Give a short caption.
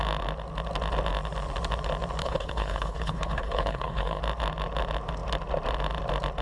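Steady wind rushing over a bicycle-mounted camera's microphone at racing speed, with a low rumble of road-bike tyres on rough asphalt.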